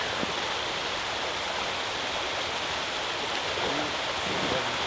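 Steady rushing of a flowing stream, an even hiss that does not change, with a few faint soft steps in snow about four seconds in.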